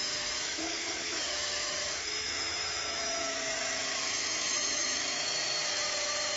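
Cordless drill spinning an internal PVC pipe cutter inside a 2-inch PVC drain pipe, trimming the pipe down to height; a faint, steady whine.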